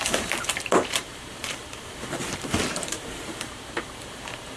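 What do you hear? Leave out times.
Irregular rustling and crinkling of a plush dog toy and its tags being handled as the tags are taken off.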